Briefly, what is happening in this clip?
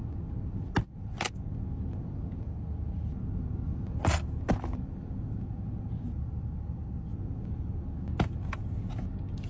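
Eating sounds of crispy fried food: the breading cracks as fried chicken is torn apart.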